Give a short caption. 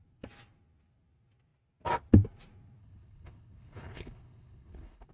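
A large folded cardboard game board being handled and unfolded on a wooden table.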